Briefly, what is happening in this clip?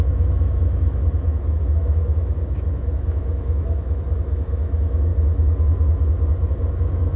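Freight train's diesel locomotives rumbling steadily: a deep, even rumble with a faint steady hum above it.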